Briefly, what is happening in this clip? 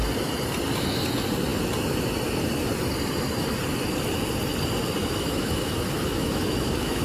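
Pot of noodles at a rolling boil on a gas stove: a steady low rumble of the burner flame and bubbling water.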